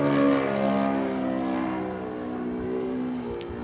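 Enya 120 model-airplane engine on an RC biplane, running steadily in flight overhead. Its drone fades slightly about two seconds in and dips in pitch near the end before climbing again.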